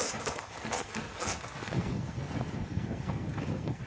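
Metal spur rowels rolled along a horse's side and belly, giving several short high zings in the first second and a half, with wind rumble on the microphone. The rider uses the spur this way to make the mare move off his leg when she gets stuck.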